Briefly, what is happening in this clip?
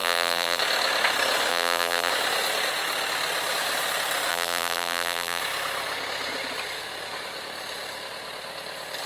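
John Deere 6320 tractor's four-cylinder diesel engine running steadily under load while pulling a four-furrow plough.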